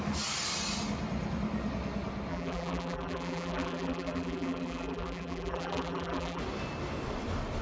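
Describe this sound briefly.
A freight train of autorack cars rolls by close at hand, with steady wheel and rail noise. A few brief high-pitched wheel squeals cut in.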